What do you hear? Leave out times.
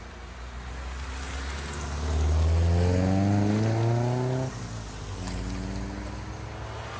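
A line of cars driving past one after another, each engine rising in pitch as it accelerates away, several times over.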